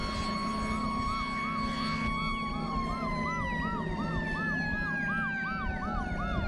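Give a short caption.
Fire engine sirens sounding together.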